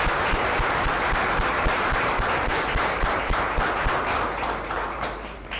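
Audience applauding, a dense patter of clapping that thins and fades out near the end.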